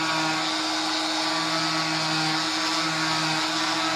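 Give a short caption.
Electric cast saw with a dust-extraction vacuum, running steadily while it cuts off a leg cast; a constant whine with a lower hum that keeps dropping in and out.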